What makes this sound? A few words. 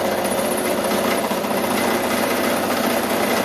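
milling machine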